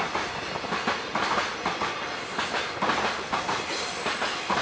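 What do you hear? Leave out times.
Long freight train of container and tank wagons rolling past close by, its wheels clicking steadily over rail joints.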